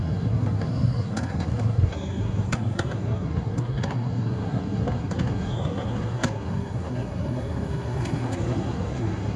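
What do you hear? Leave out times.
Steady low rumble of road traffic, with scattered clicks and light knocks.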